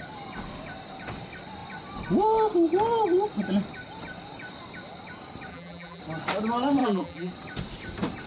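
Insect chorus, crickets, trilling steadily at a high pitch. Two short bursts of lower, rising-and-falling calls break in about a third of the way through and again near the three-quarter mark.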